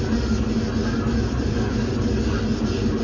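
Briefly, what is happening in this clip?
Laser engraver running while its head sweeps back and forth, raster-engraving a photograph: a steady mechanical hum with an uneven low pulsing underneath.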